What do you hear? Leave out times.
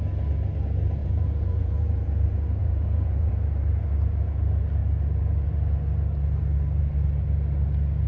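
Steady low rumble of an idling engine.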